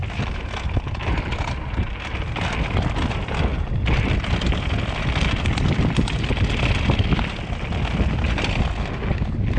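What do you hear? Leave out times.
Wind noise on the camera microphone of a mountain bike riding down a rough dirt singletrack. The tyres roll over dirt and rocks, and the bike rattles and knocks throughout.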